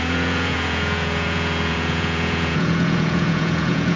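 1976 Chevy LUV's four-cylinder engine running steadily with the radiator cap off while the cooling system is refilled. About three seconds in the sound changes, the low end turning into an even pulsing.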